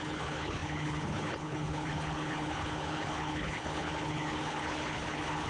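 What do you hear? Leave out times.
1968 Evinrude 18 hp two-cylinder two-stroke outboard running at a steady speed under way, pushing an aluminium boat, on a test run after a gearcase rebuild. Wind buffets the microphone, with water rushing along the hull.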